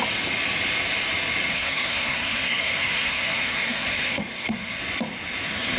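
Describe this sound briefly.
Gas torch flame hissing steadily while it heats a small steel ring held in tongs.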